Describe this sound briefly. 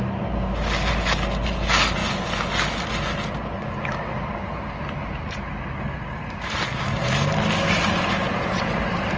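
Close-up eating sounds: biting and chewing a toasted banh mi sandwich, with crackling crunches of the crusty bread and rustles of its paper wrapper, over a low vehicle hum.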